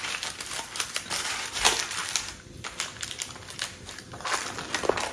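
Aluminium foil crinkling faintly as it is peeled open from around a rack of ribs, in scattered soft crackles.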